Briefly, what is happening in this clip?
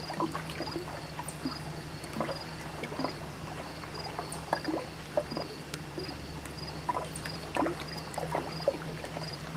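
Small lake waves lapping against a dock and the shore, with many small splashes and clicks.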